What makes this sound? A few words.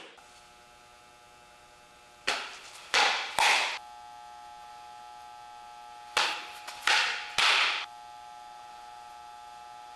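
softball pitch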